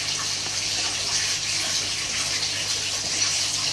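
Steady rushing background noise with a low, even hum underneath.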